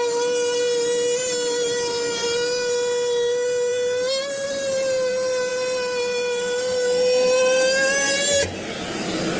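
A handheld power cutting tool running with a steady high whine as its blade cuts through the ceiling, the pitch dipping and recovering slightly as it loads. The motor stops abruptly about eight seconds in, leaving a rougher, noisier sound.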